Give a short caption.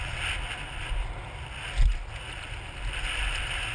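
Wind rushing over a helmet camera's microphone while a bike's tyres roll over a bumpy dirt trail, with about six sharp knocks spread through as the bike hits bumps.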